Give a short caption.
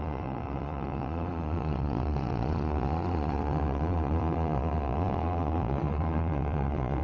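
Honda Varadero 125's small V-twin engine running steadily while riding, under a constant rush of wind on the microphone.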